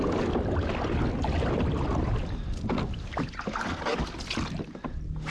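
Shallow water sloshing around legs wading beside a plastic Hobie pedal kayak, then a scatter of knocks and clunks as he climbs aboard and gear bumps the hull.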